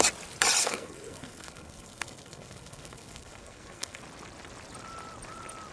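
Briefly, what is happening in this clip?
Mushroom pepper fry sizzling in a large wok while it is stirred with a ladle.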